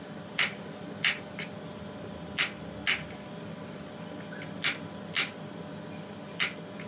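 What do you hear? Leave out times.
Chef's knife chopping button mushrooms on a plastic cutting board.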